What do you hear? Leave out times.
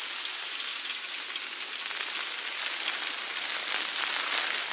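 Hot water poured from a kettle into a paper-filter coffee dripper.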